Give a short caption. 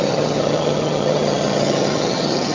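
Carpet extraction wand of a truck-mounted steam-cleaning unit, with a loud, steady rush of suction as it pulls water and air out of the carpet. The sound dips and returns several times as the wand is stroked and lifted.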